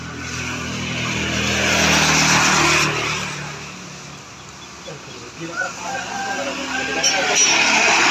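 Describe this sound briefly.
A motor vehicle passes on the road.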